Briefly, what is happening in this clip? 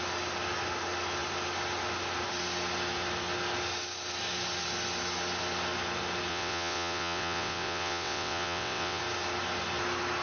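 Tormach PCNC 1100 CNC mill spindle running a long-reach two-flute carbide end mill through aluminum, a steady machining sound: an even hiss with a held hum tone under it.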